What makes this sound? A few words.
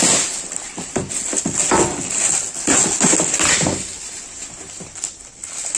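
wrapping paper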